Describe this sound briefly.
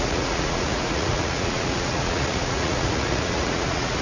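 Waterfall and the swollen stream below it rushing over rocks: a steady, unbroken wash of water noise. The fall is in heavy winter flow, running very hard.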